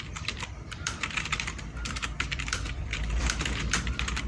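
Computer keyboard being typed on: a quick, uneven run of key clicks as a sentence is typed out.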